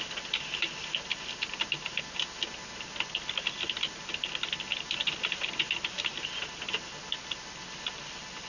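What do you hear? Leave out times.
Typing on a computer keyboard.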